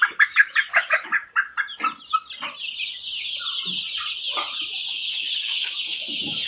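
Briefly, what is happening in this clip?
A flock of young chickens peeping and chirping in a dense, continuous high-pitched chorus.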